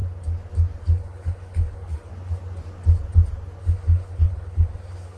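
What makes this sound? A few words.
grease brush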